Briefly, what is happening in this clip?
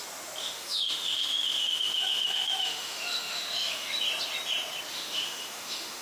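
Eurasian tree sparrow calling: a string of short chirps.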